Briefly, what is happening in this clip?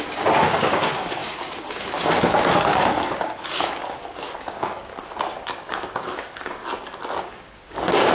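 West Highland white terrier playing with a small toy on a hardwood floor.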